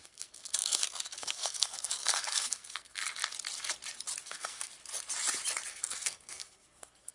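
Foil wrapper of a chocolate surprise egg crinkling and tearing as it is peeled off by hand, followed by a few light clicks near the end.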